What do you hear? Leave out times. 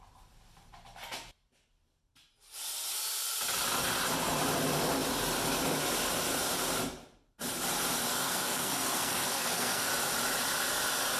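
Small battery-powered electric chainsaw with a 6-inch bar, its motor running and the chain cutting through a 2x4, in three long runs separated by short pauses.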